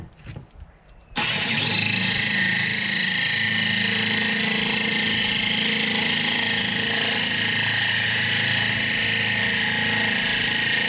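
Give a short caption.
Cordless drill running steadily, its hole-saw bit grinding through water-flooded aquarium glass.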